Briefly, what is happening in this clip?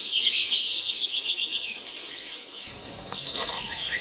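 Small birds chirping and trilling in quick high notes.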